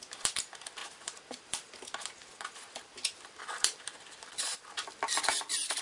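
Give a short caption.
Plywood pieces and spacers clicking and clacking against each other as they are handled and stacked, in many separate light knocks.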